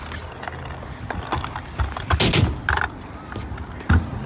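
Stunt scooter rolling over concrete and ramps, with a clatter of knocks about halfway through and one loud sharp bang near the end as the deck and wheels come down hard, as in the landing of a trick off a box.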